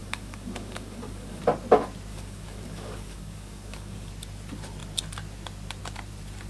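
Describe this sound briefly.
Small clicks and light knocks of a screwdriver working a screw loose from a plastic contactor housing.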